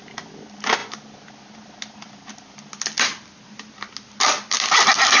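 A knife clicking twice against a plastic CD jewel case, then about four seconds in, a second of scratchy crinkling as the case's shrink-wrap is slit and pulled.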